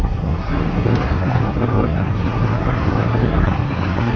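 Wind buffeting the microphone of a moving motorcycle, a steady low rumble over the running of the bike's engine.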